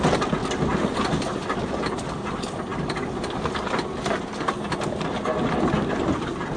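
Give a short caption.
Off-road 4x4's engine running at low speed as it descends a rutted, overgrown green lane, with frequent knocks, rattles and scrapes from the body and vegetation as it bumps over the track.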